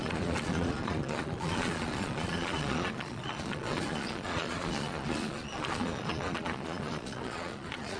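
Inside a moving MSRTC state transport bus: steady engine and road noise, with frequent rattles and knocks from the bus body and windows.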